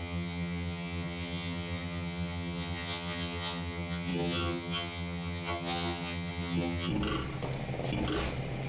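A metal spoon scraping and tapping against a flat cast-iron chapati pan as oil is spread over a cooking chapati, with oil sizzling on the hot pan. The strokes start about three and a half seconds in, come several at a time, and end in a sharp metallic clink near the end.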